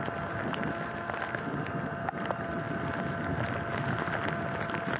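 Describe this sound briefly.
Sur-Ron electric dirt bike riding on a wet road: a steady, high electric-motor whine over the hiss of tyres on wet pavement.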